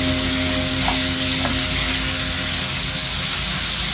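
Sliced beef and onion sizzling steadily in a nonstick frying pan as they are stirred with a plastic spatula, with two faint taps of the spatula about a second and one and a half seconds in.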